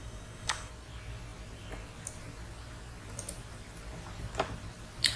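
Computer mouse clicks, a few isolated ones with several close together near the end, over a faint low hum.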